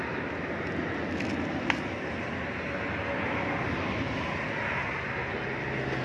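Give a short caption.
A large knife chopping into the fibrous husks of toddy palm fruit.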